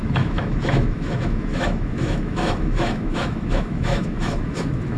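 Propeller-style kayak pedal drive turned slowly by hand, its freshly greased gears and crank giving a regular rubbing, scraping sound about two or three strokes a second.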